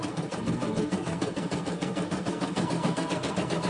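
CNY E900 computerized embroidery machine stitching: a rapid, even clatter of needle strokes with a faint steady whine underneath.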